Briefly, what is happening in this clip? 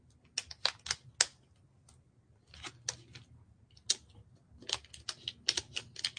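Transfer tape being peeled slowly off vinyl lettering on a small wooden sign while fingers press the letters down.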